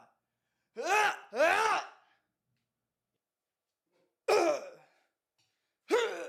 Sound effects > Human sounds and actions
Henchman #6 Fight Vocalizations
Send us what you use it in! We'd love to see your work. Check it out here!
Henchman, gasp, enemy, punch, goon, fighting, combat, thug